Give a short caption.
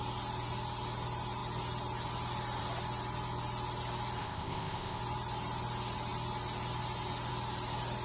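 Gravity-feed spray gun hissing with compressed air as it lays on a first coat of paint at low air pressure.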